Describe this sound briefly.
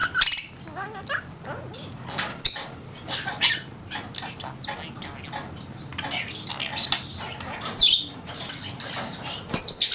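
Budgie chattering: a continual run of short, high warbled chirps and squawks.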